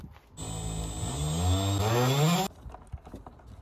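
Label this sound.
cordless drill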